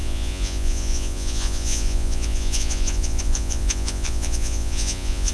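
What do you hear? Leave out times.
Light ticks and clicks of a thin metal tool dabbing glitter onto a candle's wax topping in a glass jar.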